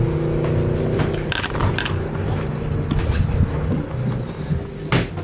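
Footsteps and a few sharp knocks on a boat's companionway steps, going down into the cabin, over a steady low hum.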